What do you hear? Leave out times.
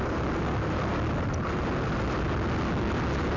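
Hero Honda Karizma's single-cylinder engine running as the motorcycle sets off.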